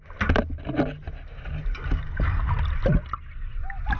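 Seawater sloshing and splashing around a camera at the surface of a shark cage, with a deep rushing as the camera dips under. Several sharp splashes stand out, the loudest about half a second in.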